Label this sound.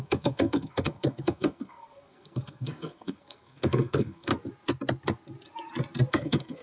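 keyboard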